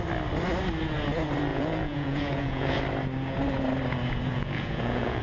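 2014 KTM 150 XC two-stroke single-cylinder dirt bike engine running, its pitch falling over the first two seconds and then holding steady.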